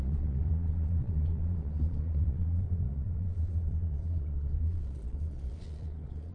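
Car driving on city roads: a steady low rumble of engine and tyre noise that grows quieter from about four and a half seconds in.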